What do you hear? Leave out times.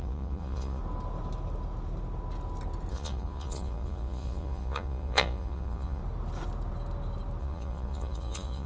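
A diesel pickup engine idling steadily.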